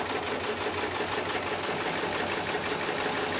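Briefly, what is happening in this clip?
HIGHTEX 7273CNC/X heavy-duty programmable pattern sewing machine running at high speed, its needle stitching rapidly and steadily through polyester strap webbing held in a clamp frame.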